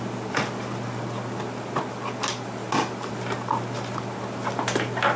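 A few scattered light clicks and knocks as the bottom cover of an Intel NUC mini PC is handled and set onto its chassis; the sharpest click comes a little past the middle.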